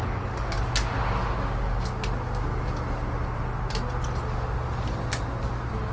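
Steady low hum, with a few faint clicks scattered through it.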